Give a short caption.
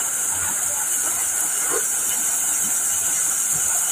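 Chopped onion, garlic and ginger sizzling in hot oil, left unstirred: a steady, faint hiss.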